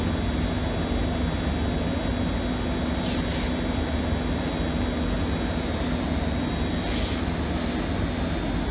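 Steady mechanical drone with a constant low hum, broken by two short hissing brushes about a third and three quarters of the way in.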